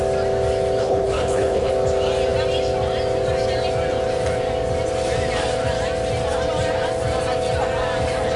ArtCenter South Florida Studios, South Beach, Miami Beach, FL, USA - The Sunken Hum Broadcast 3 - Listening Gallery at ArtCenter South Florida Studios
As I walked towards the corner of Lincoln Ave and some little alley, I noticed a constant slightly pulsing drone covering the street. It turned out to be "The Listening Gallery" at the ArtCenter South Florida Studios. People just constantly stream by the sounds. The piece playing is "RADIANCE 2 by Armando Rodriguez."
Recorded on a Zoom H4 with a hot pink windsock as my friend stood a few feet away looking very embarrased and trying to pretend she wasn't with me.
Florida, United States of America, 2 January